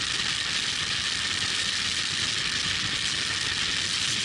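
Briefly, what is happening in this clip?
Steady rush of wind and tyre noise from a vehicle running fast downhill on asphalt, heard from the onboard camera.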